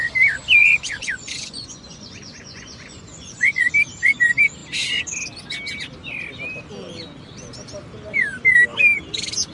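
Songbirds chirping in short bursts of quick, high notes. There is a cluster about half a second in, a longer run of chirps around the middle, and another near the end, over a faint outdoor background.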